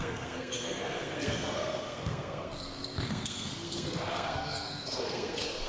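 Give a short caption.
Basketball bouncing on a hardwood gym floor during play, with players' voices calling out almost continuously across a large gym.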